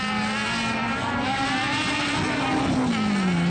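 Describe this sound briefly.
Autocross special race cars' engines revving hard, the pitch repeatedly climbing and dropping as the drivers work the throttle through the laps.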